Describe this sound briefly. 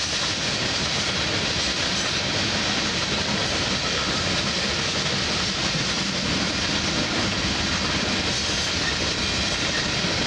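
Loaded coal hopper cars of a freight train rolling steadily past, their wheels running over the rails.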